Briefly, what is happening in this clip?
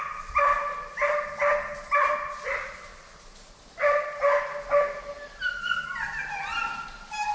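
Young hunting hounds opening on a coyote track.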